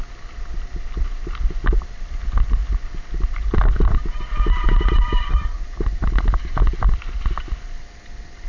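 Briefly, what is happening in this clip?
Mountain bike riding over a gravel track, heard through a camera microphone that shakes with the bike.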